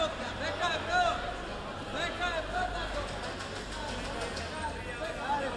Athens. Varvakios Agora - Central meat and fish market.